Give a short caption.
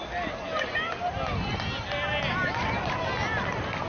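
Overlapping voices of young players and onlookers calling out and chattering at a distance.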